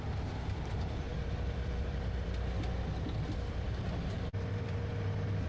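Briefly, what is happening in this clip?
Kenworth T800 lowbed truck's diesel engine running steadily as the truck drives along a gravel road, heard from inside the cab with road noise.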